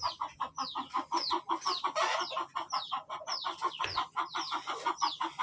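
A flock of aseel chickens clucking rapidly and continuously, with many high, quick falling peeps over the clucking.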